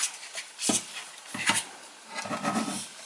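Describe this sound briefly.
Handling noise from a loose subwoofer driver being moved about in its cabinet cutout.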